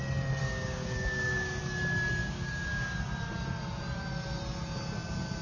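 Radio-controlled Cessna 182 model plane flying past, its motor and propeller giving a steady whine whose pitch slowly falls as it goes by, over a low rumble.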